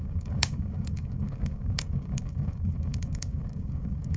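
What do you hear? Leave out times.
Fire crackling: scattered sharp pops over a steady low rumble.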